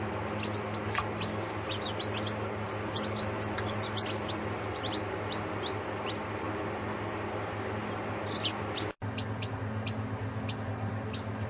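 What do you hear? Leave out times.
Newly hatched chicks peeping.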